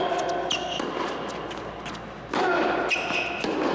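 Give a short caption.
Tennis ball bounced on a hard indoor court, a series of sharp, irregularly spaced bounces, each ringing on in the large hall.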